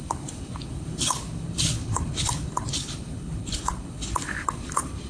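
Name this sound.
clicks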